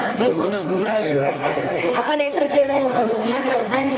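Several people, mostly women, talking over one another in a room: indistinct overlapping chatter.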